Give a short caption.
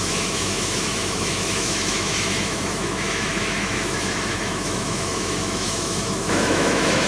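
Steady machine-shop running noise from the lathe and shop machinery turning the weld-built-up motor shaft.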